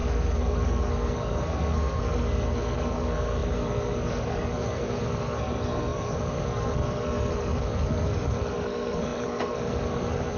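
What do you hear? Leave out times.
Steady mechanical hum holding several fixed tones.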